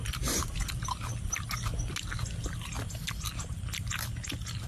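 Close-up eating of grilled fish by hand: chewing with scattered, irregular small crunchy clicks of mouth and fingers at the fish and its bones.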